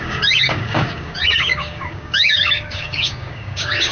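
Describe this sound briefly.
Cockatiels calling: many short, high chirps and squawks, irregularly spaced, some in quick runs of several.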